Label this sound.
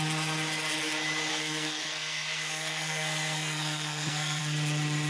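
orbital sander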